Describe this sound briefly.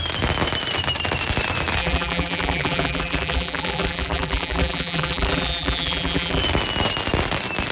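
Fireworks going off in a dense, continuous crackle.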